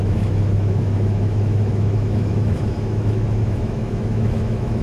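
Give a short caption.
Boeing 737-200 flight-deck noise while taxiing: a steady low drone from its Pratt & Whitney JT8D turbofans and airflow, with several held low hum tones under it.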